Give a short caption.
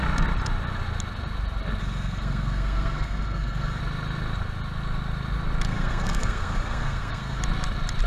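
Go-kart engine heard from onboard during laps of an indoor track, its pitch rising and falling as the kart accelerates out of corners and slows into them.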